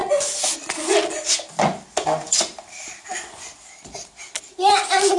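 A child's voice chanting 'evet' at the start and again near the end, with scattered short knocks and bumps in between.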